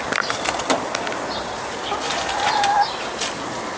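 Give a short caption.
Domestic hens foraging in dry leaves: a few soft, short hen calls.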